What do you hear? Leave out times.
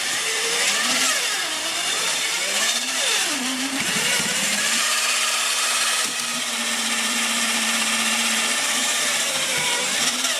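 Robot 2001 toy robot's battery motor and gearbox whirring as it walks.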